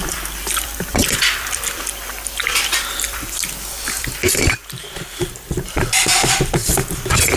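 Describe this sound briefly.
Close-up wet chewing and lip-smacking of several people eating fish head curry and rice by hand, with irregular smacks, clicks and squelches of food being mixed and bitten.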